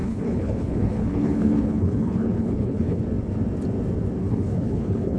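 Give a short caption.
Cabin noise of an Airbus A340-300 rolling on the ground, heard from inside near a front window: a steady hum and rumble from its four CFM56 engines.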